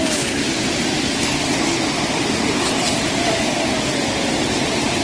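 Steady rushing of a mountain stream of meltwater flowing through a gorge.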